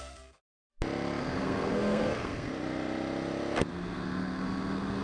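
Aprilia Tuono motorcycle engine on the move, starting about a second in: the revs rise for about a second, then drop and hold steady. A brief sharp click comes near the middle.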